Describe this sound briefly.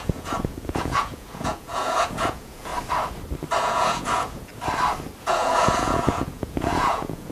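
Low-angle jack plane pushed on its side along a shooting board, trimming the edge of a wooden end wedge.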